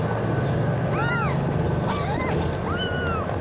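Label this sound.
kitten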